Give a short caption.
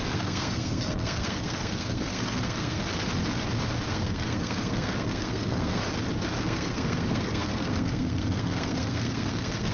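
Heavy wind-driven rain pelting the windshield and body of a moving car, heard from inside the cabin as a loud, steady rush over the low drone of the car on the wet road.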